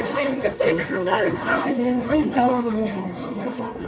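Several people talking and calling out over one another in overlapping chatter.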